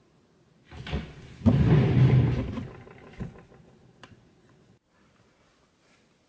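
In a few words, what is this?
handling noise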